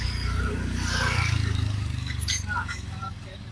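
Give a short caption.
A motor vehicle passing on a nearby road.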